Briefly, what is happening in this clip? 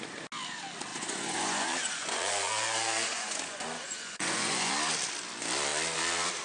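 Trials motorcycle engines revving in repeated short bursts, pitch rising and falling sharply as the bikes are driven up a steep dirt and rock section.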